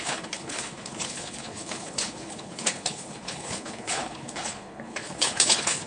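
Steady kitchen background noise with a few scattered light clicks and knocks.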